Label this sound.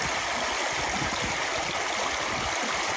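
creek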